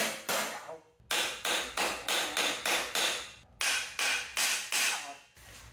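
A hammer striking the steel shipping frame of a crated riding mower, knocking the frame apart. It comes as quick, even blows, about three a second, in three runs with short pauses between, and stops a little before the end.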